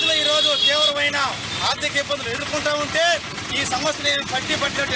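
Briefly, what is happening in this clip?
A man speaking Telugu at length, addressing a microphone, with road traffic behind him.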